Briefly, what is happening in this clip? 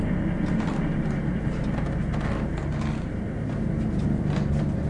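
Low, sustained suspense drone from a film score, with scattered faint ticks and creaks.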